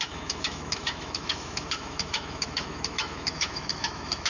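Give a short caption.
Tractor diesel engine running steadily while it drives a belt-driven water pump through its PTO shaft, with fast, even clicking throughout.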